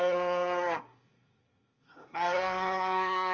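Cow mooing: one long moo ends about a second in, and after a short gap another begins about two seconds in, rising in pitch at its start and then held steady.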